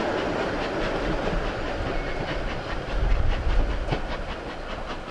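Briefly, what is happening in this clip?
Narrow-gauge steam tank locomotive No. 12 Hutchinson (a Beyer Peacock 2-4-0T) running with its train: steam hiss and exhaust over the clickety-clack of wheels on the rail joints.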